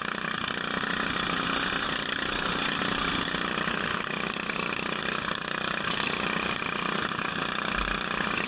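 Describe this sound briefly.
Racing riding lawn mower engines running loud and rough, heard close up from the driver's helmet, with other mowers' engines alongside.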